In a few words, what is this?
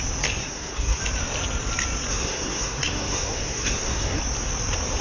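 insects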